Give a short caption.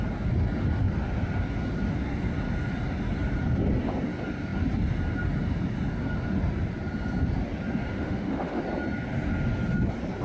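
Steady jet airliner noise.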